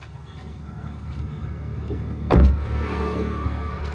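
A single loud thump about two and a half seconds in, over a low steady rumble.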